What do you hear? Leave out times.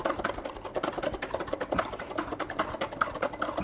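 Wire balloon whisk beating meringue by hand in a stainless steel bowl: a rapid, even clicking and scraping of the wires against the metal. The egg whites and beet sugar are being whipped in the final stage toward stiff peaks.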